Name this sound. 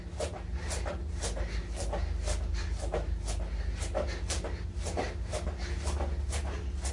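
footsteps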